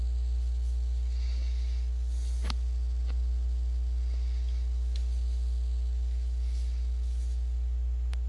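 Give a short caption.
Steady electrical mains hum with a ladder of overtones.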